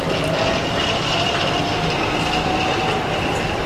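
Hankyu 5100 series electric train pulling away down the line, its motor whine rising slowly in pitch as it gathers speed, over a steady rolling rumble.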